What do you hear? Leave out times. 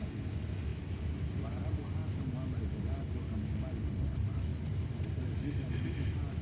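Steady low rumble of a moving vehicle heard from inside the cabin, engine and tyres running over a dirt road.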